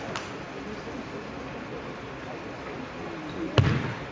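Table tennis ball clicking twice off the table or bat at the start, then a low murmur in the hall, then a sharp hard strike of the ball near the end as the rally gets under way.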